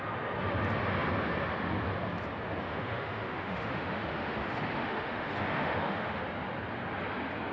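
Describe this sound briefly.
Airbus A321-231's IAE V2500 jet engines running as the airliner rolls out along the runway after landing: a steady rushing noise with a faint whine in it.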